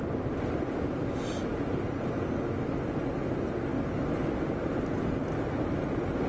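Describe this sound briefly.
Steady road and engine noise heard inside a car's cabin while driving at road speed.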